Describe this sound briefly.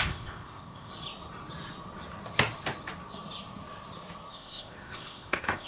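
A few light clicks and knocks of a steel pan being shifted on the metal grate of a charcoal kettle grill.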